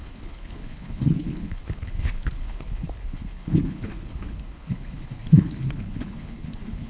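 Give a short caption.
Underwater recording.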